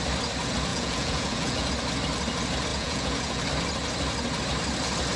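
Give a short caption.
Diesel engine of a wheel loader idling steadily.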